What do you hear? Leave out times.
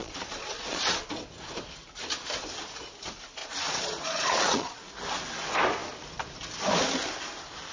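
Manual concrete work: knocks, clatter and scraping of buckets and hand tools in wet concrete.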